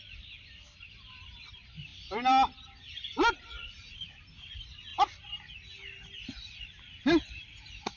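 Steady high insect chorus, with four loud short calls that rise and fall in pitch: the first about two and a half seconds in, the last near the end.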